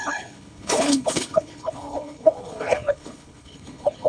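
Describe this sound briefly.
Japanese Shamo chickens.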